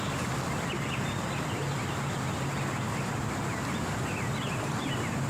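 Small birds chirping faintly here and there, over a steady low hum and an even hiss.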